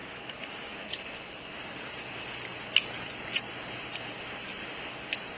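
Light clicks and taps from fingers handling the parts of a disassembled tablet, about eight of them spread irregularly with the loudest about two and a half seconds in, over a steady hiss.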